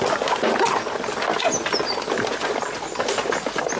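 A flock of Kuroiler chickens pecking at feed: an irregular patter of quick taps and clicks, with one sharper, louder click near the end.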